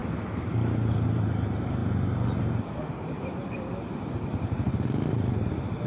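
Wind buffeting the phone's microphone: a low rumble that swells in two gusts, one about half a second in and a stronger one near the end.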